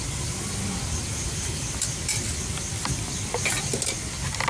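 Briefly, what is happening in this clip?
A steady hiss.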